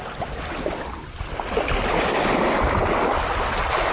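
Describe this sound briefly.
Small waves washing onto a sandy shore, with wind on the microphone.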